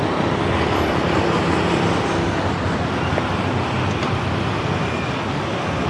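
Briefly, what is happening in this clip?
Steady road traffic noise on a busy city street, with cars and motorbikes going by.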